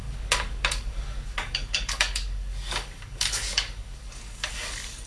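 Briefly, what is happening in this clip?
Scattered metal clinks and rattles of a bicycle chain and tools while a single-speed rear wheel is set back in its dropouts to tension a chain that was too loose.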